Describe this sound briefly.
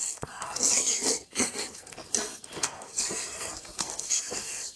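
Close-miked eating sounds: chewing and biting on spiced sheep's head meat, with a dense, irregular run of wet clicks and smacks. The meat is torn apart by plastic-gloved hands.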